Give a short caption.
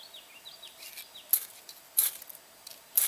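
Dry black spruce twig tips and kindling snapping, rustling and crackling as a small fire is lit and fed.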